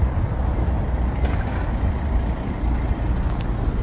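Steady low outdoor background rumble with a faint hiss, and two faint ticks, about one and a half seconds in and again near the end.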